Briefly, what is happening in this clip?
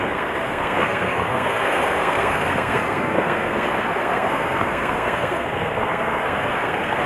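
Sea waves washing against a rocky shore, with wind buffeting the microphone.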